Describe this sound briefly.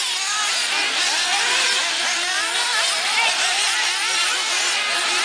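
Several 1/8-scale RC buggies' small nitro engines racing, many overlapping whines rising and falling as the cars accelerate and back off.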